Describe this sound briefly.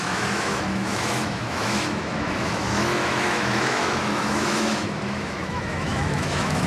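Monster truck engines revving loudly and continuously across the arena, their pitch rising and falling as the trucks accelerate and back off.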